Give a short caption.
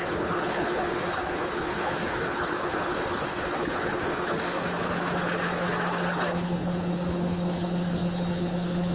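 Kuraki KBT-11WA CNC horizontal boring mill running under its program, with a steady electrical and hydraulic hum.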